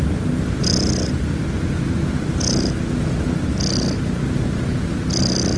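Young tabby kitten purring steadily and faintly while it kneads a fleece blanket with its front paws.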